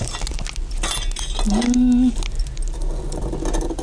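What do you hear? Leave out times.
Oven fork scraping and clinking against the hearth of a brick Russian stove and a clay pot as the pot is drawn out of the oven: a run of small knocks, clinks and scrapes.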